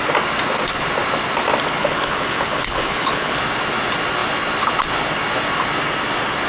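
Scattered small clicks and taps of hands handling a lawnmower carburetor and its fuel lines while refitting it, with sharper clicks about a half, two and a half and four and a half seconds in.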